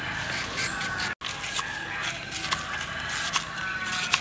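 Small kitchen knife peeling and slicing a green banana on a wooden chopping board: soft scraping of the blade through peel and flesh, with a few sharp taps as the knife meets the board. The sound cuts out for an instant about one and a half seconds in.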